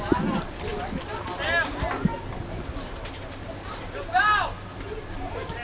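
Distant shouts from soccer players and coaches on the field: two long calls, one about two seconds in and one after four seconds, with a few faint knocks near the start.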